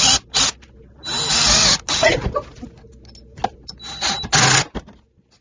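Cordless drill drilling into a wooden board in several short bursts with a thin motor whine, separated by pauses.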